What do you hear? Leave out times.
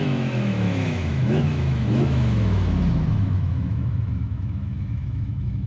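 A car engine picking up speed.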